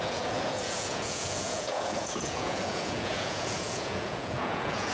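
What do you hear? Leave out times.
Car assembly-line noise at a wheel-fitting station: a steady machinery and air noise from the wheel manipulators and bolt-tightening tools, with a few sharp metallic knocks.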